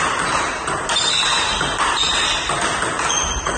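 Table tennis rally: the celluloid-type ball striking paddles and the tabletop in a quick run of sharp pings, about two to three a second.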